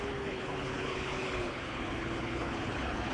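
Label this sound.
engine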